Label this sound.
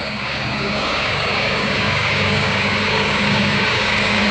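engine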